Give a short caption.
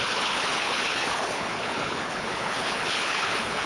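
A person blowing long breaths into a bundle of dried grass and char cloth to coax a glowing ember into flame.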